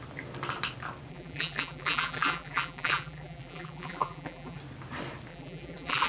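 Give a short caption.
Toy poodle eating from a bowl: irregular bursts of crunching and chewing.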